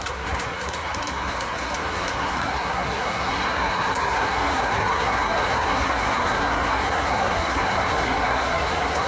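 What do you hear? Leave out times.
Steady city road traffic: cars and heavier vehicles running past, engines and tyres.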